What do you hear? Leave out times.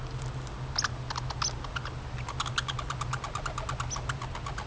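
American red squirrel chewing seeds.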